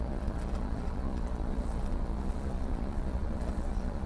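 Inside a MAZ diesel city bus under way: the engine drones low and steady with a fast, even throb.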